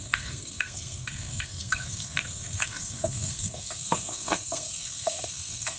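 Sliced onions sizzling in hot oil over browned garlic in a non-stick pot, with frequent short taps and scrapes of a spatula as the onions are pushed in from a plate and stirred.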